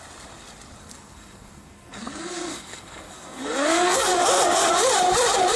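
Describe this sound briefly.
Twin-motor 12S electric RC drag hydroplane running flat out: a whine that rises and falls in pitch with throttle and passing, over the hiss of its spray.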